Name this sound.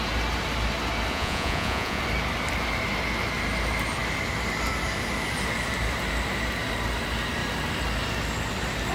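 traffic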